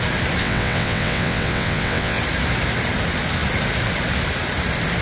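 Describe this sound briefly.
Rain falling steadily in a summer thunderstorm, with scattered sharp taps of individual drops.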